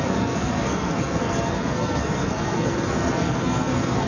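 Helicopter cabin noise: the rotor and engine of the helicopter in flight, a steady, even rumble heard from inside the cabin.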